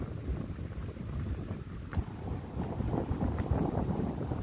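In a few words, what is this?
wind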